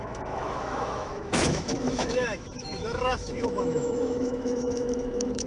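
A car's engine running louder, then a single loud bang about one and a half seconds in, followed by shouting voices and a steady held tone.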